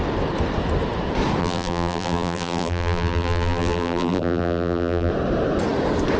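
Wind buffeting the microphone, a steady low rumble with a stronger gust about two and a half seconds in.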